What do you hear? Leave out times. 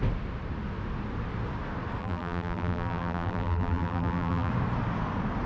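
City street traffic.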